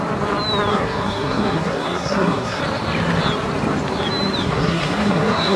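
Flies buzzing in a continuous hum, with many short, falling bird chirps repeating high above it.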